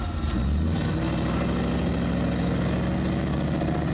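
Classic car engine running close by as the car pulls out, its low steady rumble growing louder and steadier about a second in.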